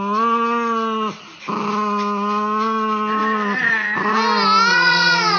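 A dog howling in long, drawn-out calls: one call, a short break after about a second, then a second long call that rises in pitch and falls back about two-thirds of the way through.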